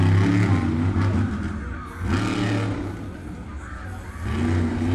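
Monster truck engine revving hard in surges: loudest at the start, easing off around three and a half seconds in and climbing again near the end. A sharp thump comes just before two and a half seconds in.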